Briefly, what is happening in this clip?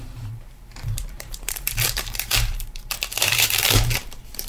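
Foil trading-card pack being torn open by hand.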